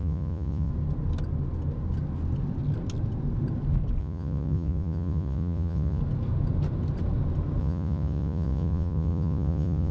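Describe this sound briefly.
In-cabin drone of a Chevrolet Prisma Joy 1.0 cruising on the highway in sixth gear at about 75–85 km/h: a steady low engine and tyre noise, with a few faint ticks here and there.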